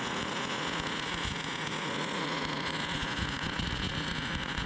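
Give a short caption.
MIG welder arcing on the spider gears of a Land Rover rear differential in seven runs of steady crackle, each broken by a short pause. The gears are being welded solid to lock the rear diff.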